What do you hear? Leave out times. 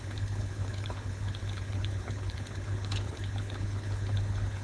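Fish pieces in coconut-milk gravy bubbling at a simmer in a pan on a gas burner, a steady low rumble under the bubbling, with a few faint light clicks.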